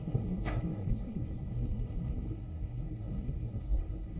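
Thunderstorm: steady rain with a low rumble of thunder. A short, high rising chirp sounds about half a second in.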